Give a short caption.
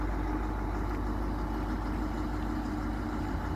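Diesel railcar (a V/Line Sprinter, known locally as the Doodlebug) idling at a standstill.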